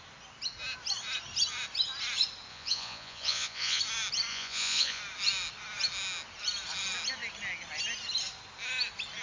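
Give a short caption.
Several birds chirping in quick, overlapping calls.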